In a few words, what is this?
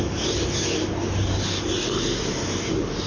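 whiteboard eraser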